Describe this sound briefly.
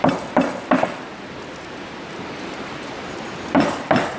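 A hand-held stone pounding food on a wooden cutting board.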